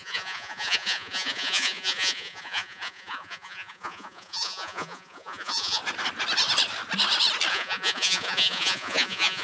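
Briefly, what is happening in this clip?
A large flock of gulls calling together in a dense, continuous chorus of overlapping squawks, in a feeding frenzy over a netted catch of sardines.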